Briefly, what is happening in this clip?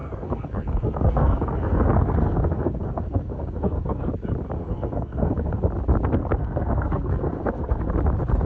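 Hurricane-force wind buffeting the microphone from a moving truck: a loud, gusty rushing that rises and falls throughout.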